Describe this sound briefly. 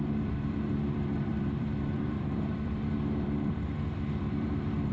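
Side-by-side UTV engine running steadily under way.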